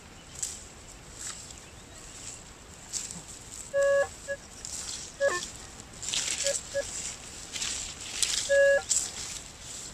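Metal detector giving a handful of short beeping target tones, one held a little longer, over the rustle of grass and steps as the coil is swept through thick vegetation.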